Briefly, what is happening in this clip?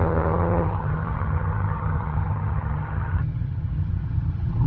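Golf R's turbocharged four-cylinder engine through an aftermarket OPF-back sports exhaust, accelerating hard several times. Its pitch climbs and drops back in repeated runs, between stretches of steady running.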